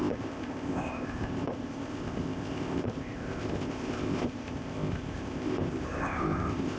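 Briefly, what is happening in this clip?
Car moving slowly in the rain, heard from inside the cabin: a steady low engine and road hum.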